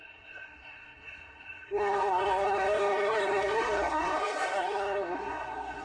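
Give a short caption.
Norfolk Southern diesel locomotive's air horn sounding for a grade crossing.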